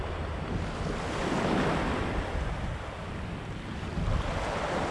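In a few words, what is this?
waves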